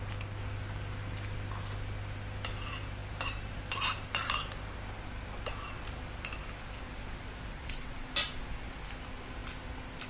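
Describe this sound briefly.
Metal spoon scraping and clinking against a glass bowl while scooping up rice: short, irregular clicks and scrapes.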